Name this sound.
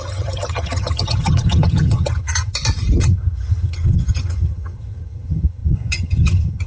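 pouring water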